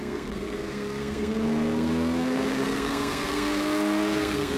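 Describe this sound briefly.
BMW E90 330i's naturally aspirated 3.0-litre straight-six engine accelerating hard.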